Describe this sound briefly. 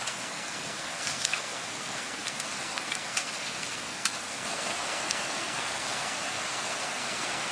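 Steady rushing noise of a nearby mountain stream, with a few light clicks.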